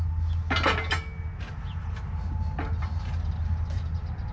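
Skid steer engine idling with a steady low hum, and a sharp metal clank about a second in as a steel jack stand is set down on wooden pallets, followed by a lighter knock near three seconds in.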